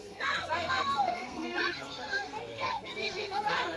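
Several children's voices calling and chattering over one another.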